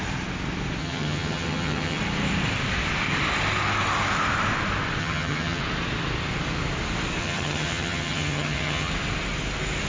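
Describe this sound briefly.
Street traffic: a heavy truck pulling a loaded low-bed trailer goes by with motorcycles and cars passing close.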